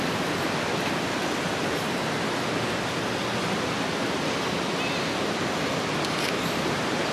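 Steady, even hiss of rain falling, with no breaks or rhythm.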